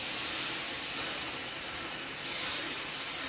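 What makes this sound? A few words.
steam locomotive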